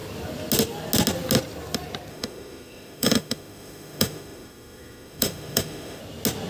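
A few faint, irregular light clicks and taps, some in quick pairs, scattered over a near-silent background.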